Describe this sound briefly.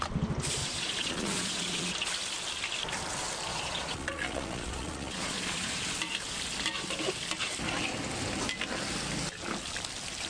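Cubes of yellow tofu frying in hot oil in a large wok.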